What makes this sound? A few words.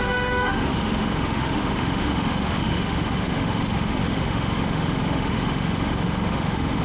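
jackhammer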